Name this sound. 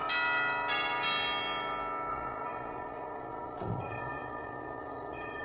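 tubular bell chime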